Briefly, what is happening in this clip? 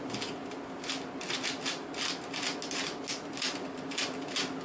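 Rapid clicking of 3x3 speed cubes turned by hand, in quick runs of turns broken by short pauses, each run an OLL algorithm being executed on a set-up cube.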